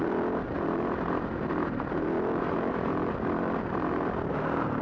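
Husaberg enduro dirt bike engine running under way, its pitch rising and falling repeatedly as the throttle opens and closes.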